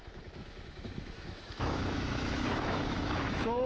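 Motorcycle engine running under way with wind rushing over the microphone; a little under two seconds in, the sound jumps suddenly to a louder, fuller rush with a steady low engine note.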